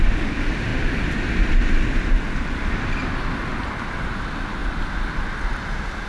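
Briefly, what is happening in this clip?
Wind buffeting the microphone with a steady low rumble, and bicycle tyres rolling with a hiss on a wet asphalt path, during a ride.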